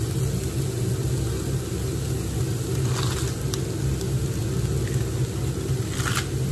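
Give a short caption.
Vegetables sizzling in a nonstick frying pan as they are stir-fried with a slotted spatula, over a steady low hum.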